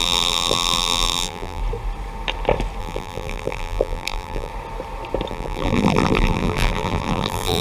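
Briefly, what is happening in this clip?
Scuba diver breathing through a regulator underwater.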